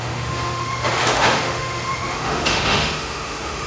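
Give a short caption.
Sectional garage door closing under a belt-drive opener: a steady motor hum with the rollers rumbling along the tracks in three swells.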